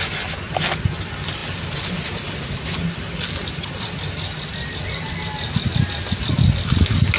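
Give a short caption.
A metal spoon clinking and tapping against glass seasoning bottles and a stainless steel bowl, in scattered sharp clicks.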